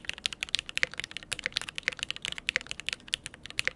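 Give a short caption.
Continuous typing on a ZZanest Elements75XT mechanical keyboard with Gateron Oil King linear switches in an aluminium plate: a fast, steady run of keystroke clacks.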